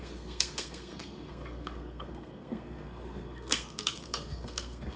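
Sharp cracks and clicks of crab-leg and lobster shells being broken open while eating, several spread through, the loudest about two-thirds of the way in, over a low steady hum.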